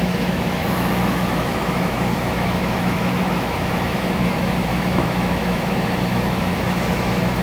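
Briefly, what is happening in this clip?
A steady low machine hum, even in level throughout.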